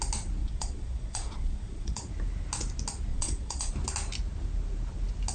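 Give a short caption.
Computer keyboard typing and mouse clicks: scattered, irregular light taps.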